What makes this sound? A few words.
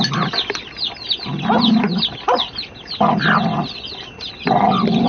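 chicken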